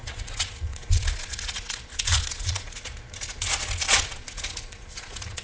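Foil wrapper of a Panini Prizm WWE trading card pack crinkling and tearing as it is ripped open by hand, in a run of short bursts, loudest about two and four seconds in.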